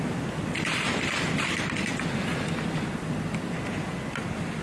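A quick run of light clicks and taps about a second in, then a single sharp click near the end, over quiet room noise.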